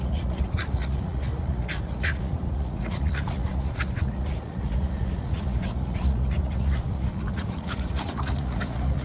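Bull terrier rolling and rubbing on the grass, with irregular short, sharp sounds from the dog over a steady low rumble.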